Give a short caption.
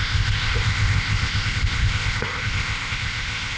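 Food sizzling in a pan over a wood fire.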